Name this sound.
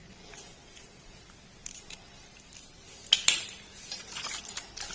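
egg cracking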